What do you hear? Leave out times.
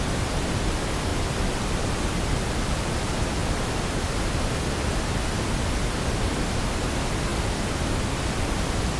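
Steady hiss of static noise spread evenly from low to high pitch, with no tone, rhythm or change in level.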